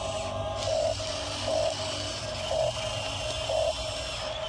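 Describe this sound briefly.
Electric drive motors and gearboxes of a small RC crawler bulldozer whirring as it pushes a blade load of gravel.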